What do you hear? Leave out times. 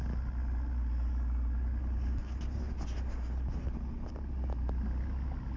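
A 75 hp two-stroke outboard motor, freshly fitted with new reed valves, running in gear at low speed.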